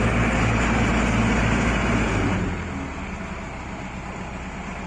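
Truck engine idling steadily with an even low pulse, close at first, then clearly quieter from about two and a half seconds in.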